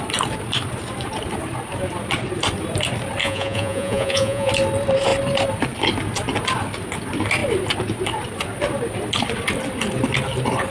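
Close-up eating sounds: chewing and lip smacking with many short, irregular wet clicks, from a mouthful of spicy chicken-feet curry with rice. A faint held hum sounds briefly about four seconds in.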